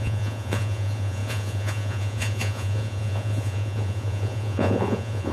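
Kitchen handling sounds as a glass sauce bottle is picked up and brought over a plastic mixing bowl: a few faint clicks, then two louder clinks and knocks near the end. A steady low hum runs underneath.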